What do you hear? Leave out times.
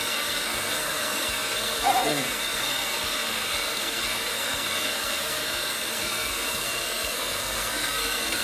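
Electric stand mixer running steadily, its beaters whirring through chocolate cake batter in a glass bowl.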